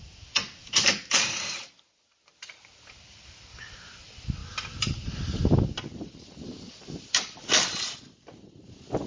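A few sharp metallic clicks of a socket and tools being handled, then a cordless driver fitted with a socket running for about two seconds near the middle, backing out the 13 mm bolts that hold the top of a pickup's active grille shutter assembly. Another sharp click comes near the end.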